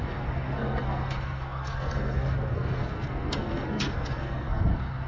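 Steady low hum of road traffic, with a few sharp clicks about one, three, and three and a half seconds in.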